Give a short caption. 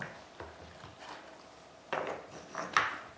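Wooden knobs of a Nina Ottosson Dog Turbo puzzle toy clacking and knocking in their channels as a dog pushes them around with its nose and paws.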